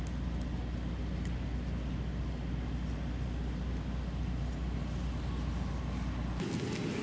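Steady low rumble of a car being driven, road and engine noise heard from inside the cabin. Near the end the deepest part of the rumble drops away and the sound turns lighter.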